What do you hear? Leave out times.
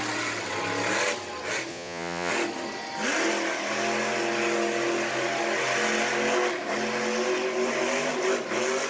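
Monster truck engine revving hard through a freestyle run, its pitch climbing and falling, with brief drops off the throttle a few times.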